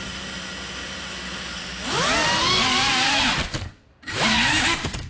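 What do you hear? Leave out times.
Cinewhoop FPV drone's motors and propellers.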